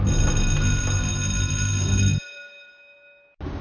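Electric school bell ringing, starting sharply just after the start and ringing for about two seconds before dying away: the bell that ends the test.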